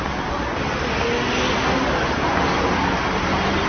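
Steady hum of city road traffic, with passers-by talking faintly.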